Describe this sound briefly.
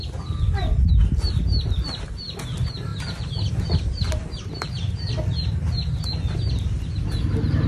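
Chickens clucking and cheeping.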